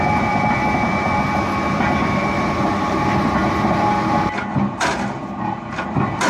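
Expanded metal mesh machine running: a steady mechanical rumble and clatter with a constant whine in it. From about four seconds in, two sharp, loud strikes stand out, about a second and a half apart.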